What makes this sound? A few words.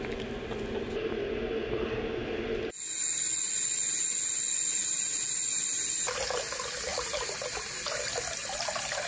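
hair dryer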